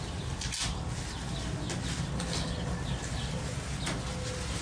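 Masking tape and plastic masking film being worked by hand: one short, sharp rip about a second in, then a few fainter crinkles.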